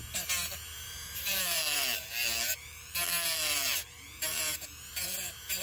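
Dremel rotary tool with a cut-off wheel cutting away plastic tabs on a plastic trim piece. Its whine dips and rises in pitch as the wheel bites into the plastic and is eased off, with two longer, louder cuts in the first half and shorter touches after.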